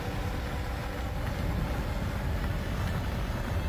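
Low, steady rumble of a large explosion and its rolling fireball, with no sharp bang.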